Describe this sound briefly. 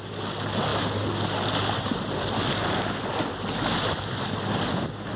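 Wind buffeting the microphone over the rush of choppy sea water around a small boat, with a steady low engine hum underneath.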